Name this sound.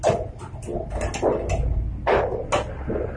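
sheet metal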